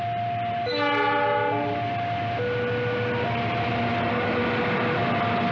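Level-crossing alarm alternating between two tones, about one change per second. About half a second in, a diesel locomotive gives a short blast on its horn. The noise of the train passing close by then builds and holds.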